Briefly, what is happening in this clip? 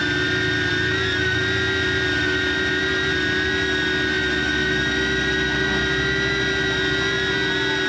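DJI Avata FPV drone's motors and propellers whining steadily, heard from the camera mounted on the drone itself: several high tones held nearly level.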